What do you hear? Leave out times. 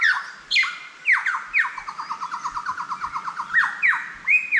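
Superb lyrebird singing: a varied series of loud, sharply falling whistled notes.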